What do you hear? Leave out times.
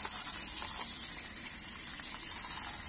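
Water splashing and dripping as a plastic toy is dunked and shaken over a bucket of muddy rinse water, with steady trickling and scattered small splashes throughout.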